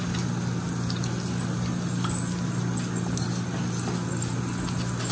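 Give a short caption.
Plastic spoon scraping and tapping against a pot while sticky glaze is spooned onto a ham: a few soft clicks and wet plops.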